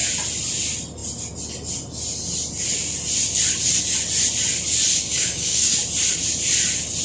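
Whiteboard eraser wiping marker writing off a whiteboard: a faint rubbing hiss in quick back-and-forth strokes, stopping just before the end.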